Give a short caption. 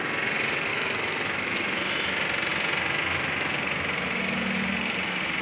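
A steady noise haze.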